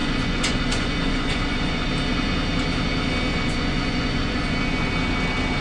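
Cabin sound of an MAN 18.220 single-decker bus with an Alexander Dennis ALX300 body: a steady high-pitched whistle of several tones over the low engine drone. There are a few light rattles about a half to one seconds in.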